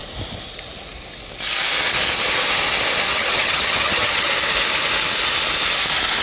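Calf's liver sizzling quietly in a frying pan, then, a little under one and a half seconds in, broth and molasses poured into the hot pan set off a sudden loud hiss of steam that carries on steadily.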